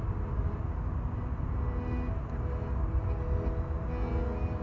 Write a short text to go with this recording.
far away from the other activities on the field, a woman is practising on the accordion. further crickets and noise of the nearby autobahn. (SD702 DPA4060)